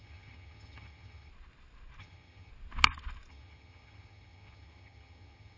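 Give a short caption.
A mountain bike rides fast over a dirt forest trail, heard from a camera mounted on the bike. There is a low wind rumble on the microphone, with tyre noise and many small rattles and knocks from the bumps. Late on comes one sharp, loud knock.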